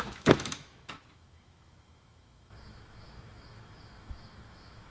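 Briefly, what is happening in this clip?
A wooden backyard play structure pulled over and collapsing.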